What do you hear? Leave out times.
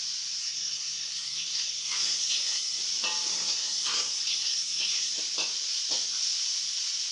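Salted fish bone pieces sizzling in oil in a steel wok, with a metal spatula scraping and clinking against the wok as they are stir-fried.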